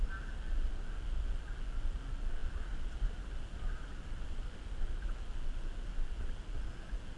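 Wind rumbling on a GoPro's microphone: a low, uneven rumble with a faint steady hiss above it.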